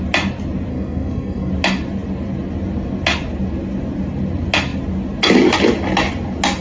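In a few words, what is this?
metronome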